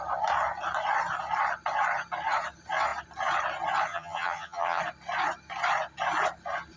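A silicone spatula stirs and scrapes thick boiled-rice batter around a pan in quick, even strokes, stopping shortly before the end. The batter is being kept moving so it does not go lumpy while it cooks down into a dough.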